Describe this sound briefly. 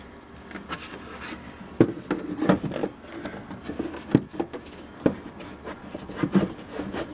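Plastic engine cover being fitted over the engine by hand: scattered knocks, clicks and rubbing of plastic as it is worked into place.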